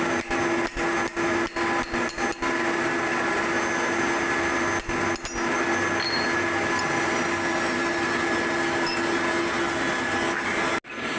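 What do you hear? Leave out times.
Milling machine running steadily with a hum and whine while its cutter machines the flats of a metal hexagon nut, with metallic cutting noise.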